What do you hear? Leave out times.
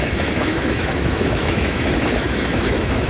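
Loaded ethanol tank cars of a freight train rolling past at close range: steel wheels running steadily on the rails, with a continuous clatter of wheels over the track.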